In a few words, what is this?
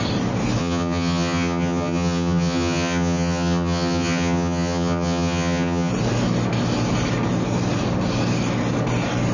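marker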